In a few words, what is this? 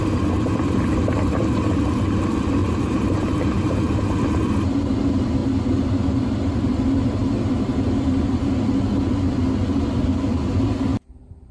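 machine hum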